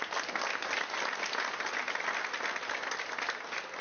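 Audience applauding, a dense spread of many hands clapping that sets in at once and eases slightly near the end.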